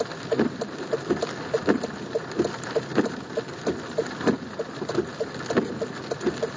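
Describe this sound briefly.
Rain hitting the car's roof and windshield, heard inside the cabin.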